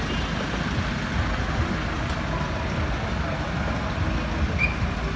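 Steady low rumble with a hiss over it, even throughout and with no distinct event; a brief high chirp about four and a half seconds in.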